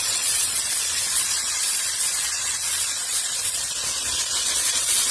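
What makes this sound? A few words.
frying food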